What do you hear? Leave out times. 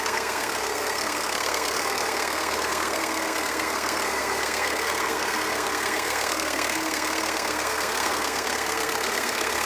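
Valmet farm tractor's diesel engine running steadily while driving along a dirt road, heard loud and close from the driver's seat.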